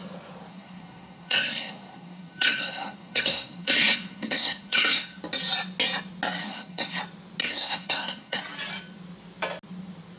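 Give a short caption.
Brussels sprouts sizzling in a wok while a metal ladle stirs and scrapes them.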